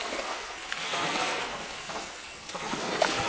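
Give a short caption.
Seawater splashing and churning around people wading through surf, with wind on the microphone.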